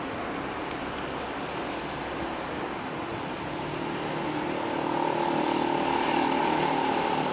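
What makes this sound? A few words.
bus engine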